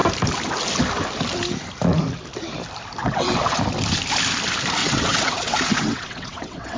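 Water splashing and sloshing in an inflatable paddling pool as children move through it and one climbs out, dripping, with sharper splashes near the start.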